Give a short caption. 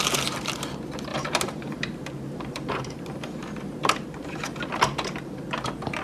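Hard plastic toy parts being handled, giving scattered clicks and taps.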